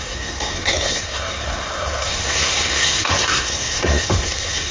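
A spoon stirring cooked rice into a hot pan of pepper-garlic masala, scraping, with a few sharp knocks of the spoon against the pan; the loudest comes about three seconds in.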